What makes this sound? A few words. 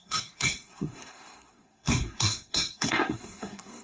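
screwdriver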